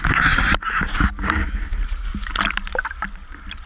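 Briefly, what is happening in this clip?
River water sloshing and splashing against an action camera mounted at the waterline of an inflatable raft, with a steady low rumble and many sharp knocks and thumps throughout.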